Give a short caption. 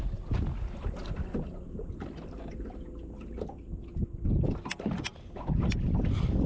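Wind buffeting the microphone in uneven gusts.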